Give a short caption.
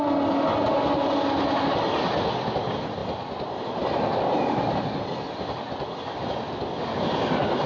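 Express train's horn sounding as it approaches at speed.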